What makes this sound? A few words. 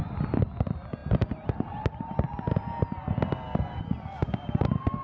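fireworks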